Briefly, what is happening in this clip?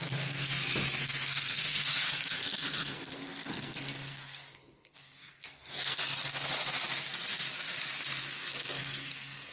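N-scale model steam locomotive and passenger coaches running on their track: a steady rattle of small wheels over the rails with a low motor hum underneath.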